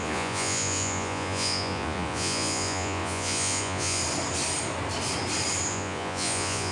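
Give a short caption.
Cabin noise of an MTR M-train electric multiple unit running at speed through a tunnel: a steady rumble and hum, with high-pitched wheel squeal coming and going in short stretches.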